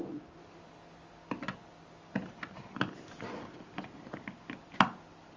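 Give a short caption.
LOZ iBlock plastic micro building blocks handled by hand: scattered small clicks and taps as the Pikachu figure is pressed onto its plastic base plate and set down on a wooden table.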